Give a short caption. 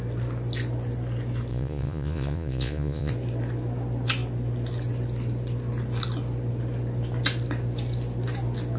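Close-miked eating of fried chicken by hand: chewing, biting and wet mouth smacks, with many short sharp clicks scattered throughout. A steady low hum runs underneath.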